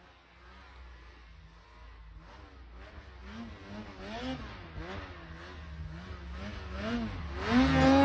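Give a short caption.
Snowmobile engine revving as the sled rides through deep snow toward the listener, its pitch rising and falling again and again with the throttle while it grows louder.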